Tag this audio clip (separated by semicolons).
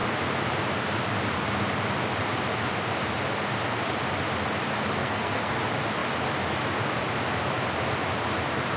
field-recording; nature; rain; summer; weather